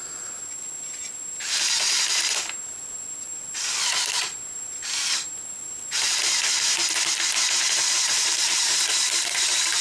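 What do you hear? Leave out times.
LEGO Technic 8043 excavator's Power Functions electric motors and plastic gear trains running, a steady whir with a dense rattle of clicks.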